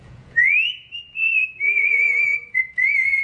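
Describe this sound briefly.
Alexandrine parakeet whistling.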